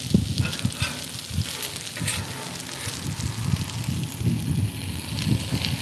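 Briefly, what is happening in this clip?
Chicken and fried rice sizzling on a hot flat-top griddle while two metal spatulas scrape and clack against the steel, pushing the chicken into a pile.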